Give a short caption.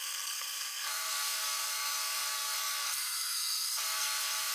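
Stick welding on a cracked skidder grapple cylinder ear: a steady crackle and hiss from the arc over an engine running at a constant speed. The engine's pitch steps down and back up a few times.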